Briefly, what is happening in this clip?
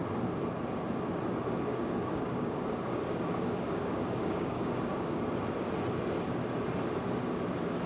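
Renault ZOE's 88 hp electric motor under full acceleration, heard inside the cabin.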